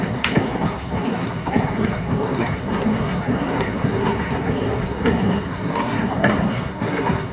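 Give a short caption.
Electrolux LM08A top-loading washing machine agitating a load of clothes in water: steady churning and sloshing over a low hum, with many small ticks.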